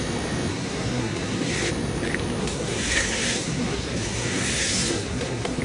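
Plastic-bristled push broom sweeping charred debris over asphalt, in several drawn-out scraping strokes about one every second or two.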